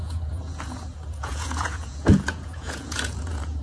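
A person coming up and sitting down in a wooden director's chair: scattered scuffs and creaks, with one loud thump about halfway through, over a steady low hum.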